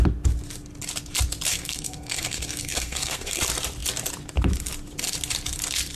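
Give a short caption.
Foil Panini trading-card packs being torn open and crinkled by hand, in irregular bursts of rustling, with a few soft thumps as packs and cards are handled and set down.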